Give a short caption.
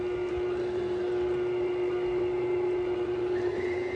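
KitchenAid stand mixer running on low speed, a steady motor whine, as its beater starts working dry ingredients into a thick cookie dough.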